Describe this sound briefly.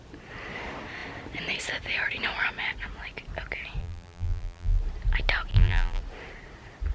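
A girl whispering close to the microphone.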